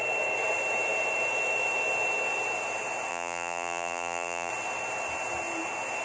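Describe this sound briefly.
Handheld hair dryer running steadily, blowing air across wet acrylic paint.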